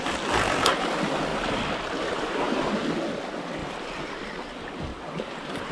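Sea washing against a rocky shoreline with wind on the microphone, a steady rushing noise, with a couple of faint clicks about half a second in.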